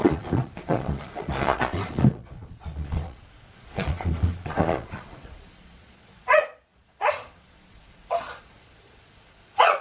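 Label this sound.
dog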